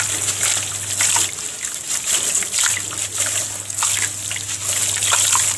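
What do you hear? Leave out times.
A dry lump of sand and cement mix crumbled by hand, its fine grains pouring and trickling into a plastic tub with many small gritty crackles as the lump breaks apart.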